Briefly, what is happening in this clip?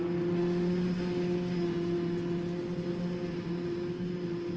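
Fendt 820 tractor working hard to drive a trailed JF 1100 forage harvester that is chopping grass and blowing it into a trailer running alongside, with a steady high whine from the machinery over the engine.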